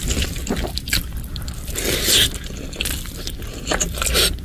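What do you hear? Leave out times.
Close-miked ASMR eating of a spicy beef-rib and vegetable meal: wet chewing, biting and crunching with many sharp mouth clicks and smacks.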